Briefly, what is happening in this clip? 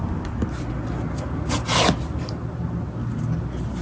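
Yarn being drawn through a rug's edge while overcasting it by hand with a needle.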